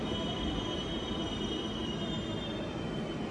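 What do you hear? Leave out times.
Subway train running, a steady rumble with several high-pitched squeals from its steel wheels on the rails.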